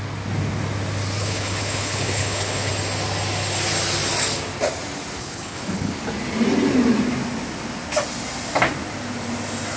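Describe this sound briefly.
STROMAB CT600 automatic angle crosscut saw working through its cycle.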